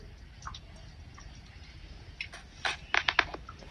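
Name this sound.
clicks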